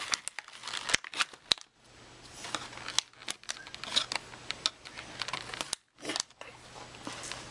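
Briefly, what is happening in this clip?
Trash Pack toy packaging being opened by hand: plastic and paper wrapping crinkling and tearing irregularly, with a few short pauses.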